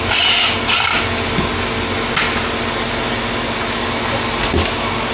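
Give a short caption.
Plastic instrument cluster from a 1999 Nissan Frontier being handled and turned over on a workbench.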